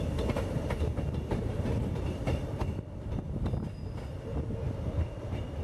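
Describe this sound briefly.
Six-car Queensland Rail electric multiple unit passing and pulling away: a steady rumble of wheels on rail with a humming drone that fades as the train recedes.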